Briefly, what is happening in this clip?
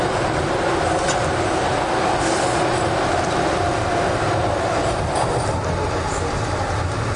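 Toronto (TTC) subway train running through the tunnel and into a station, heard from inside the lead car. It makes a steady, loud rumble with a faint, even whine over it and a few light ticks from the track.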